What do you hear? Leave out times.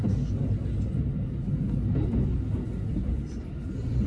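Train running on rails.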